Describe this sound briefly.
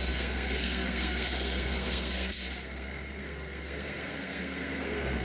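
A truck's engine running with a deep rumble.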